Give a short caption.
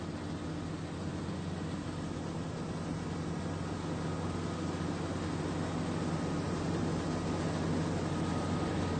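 Fieldking combine harvester running steadily as it cuts grain: a low engine hum under a dense mechanical rush.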